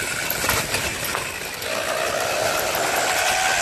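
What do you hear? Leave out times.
Homemade electric kick scooter's DC motor whining as it drives the rear wheel, the pitch rising and falling with speed, over the rumble of the small wheels on concrete.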